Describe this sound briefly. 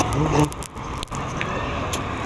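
Road traffic.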